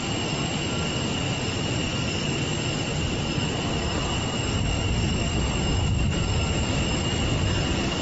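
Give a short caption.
Evening insect chorus: several steady high-pitched trills at different pitches, one of them pulsing on and off.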